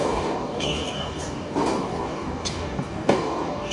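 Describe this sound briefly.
A tennis rally on an indoor hard court.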